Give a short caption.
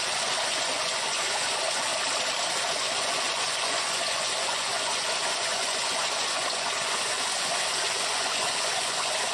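Small waterfall of many thin streams splashing over mossy rock ledges into a shallow pond: a steady rush of falling and splashing water.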